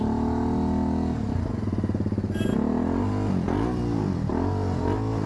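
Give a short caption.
BMW G 310 RR's single-cylinder engine running under way.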